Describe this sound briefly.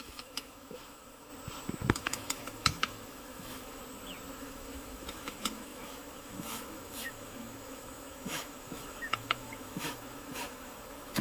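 Honeybees buzzing faintly around an open wooden box hive.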